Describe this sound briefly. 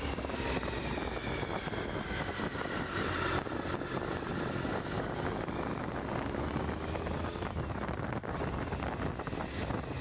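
Triumph Tiger 1050's three-cylinder engine running at motorway speed, heard from a handlebar-mounted camera under heavy wind noise and tyre roar.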